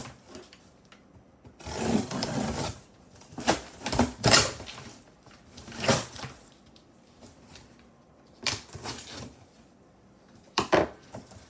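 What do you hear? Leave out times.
A cardboard shipping box being opened by hand, its flaps pulled and torn open with rough scraping and rustling of cardboard, and several sharp knocks as the box is handled.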